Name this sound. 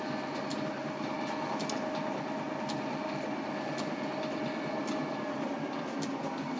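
machine hum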